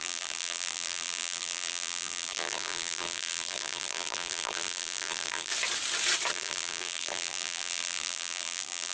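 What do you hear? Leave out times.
Egg fried rice sizzling in oil in a wok while a wooden spatula stirs and turns it. There is a steady frying hiss, with the rapid scraping strokes of the spatula running through it.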